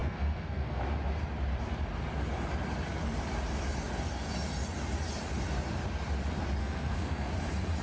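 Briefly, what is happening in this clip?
A freight train of covered hopper cars rolling past at speed.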